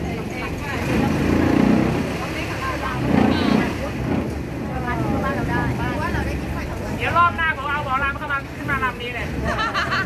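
Longtail boat engine running steadily under the canopy, with passengers' voices over it, mostly in the second half.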